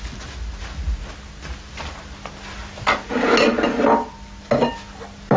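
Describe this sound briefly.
Hard objects being handled and set down.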